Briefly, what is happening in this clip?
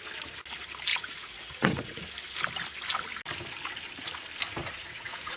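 Hands washing lettuce leaves in a basin of water: splashing, trickling and dripping, with many scattered light clicks and knocks as leaves are lifted out and set in a plastic basket.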